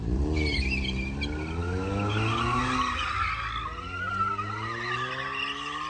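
Car drifting: its engine revs up and down while the tyres squeal, the squeal holding steady from about two seconds in. The sound fades slightly near the end.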